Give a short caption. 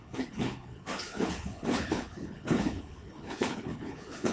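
Train wheels running over rail joints and points at low speed.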